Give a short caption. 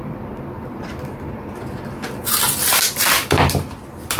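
Clear plastic blister packaging of a glue tube being handled: a few light clicks.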